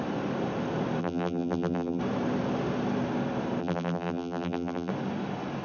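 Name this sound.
vehicle interior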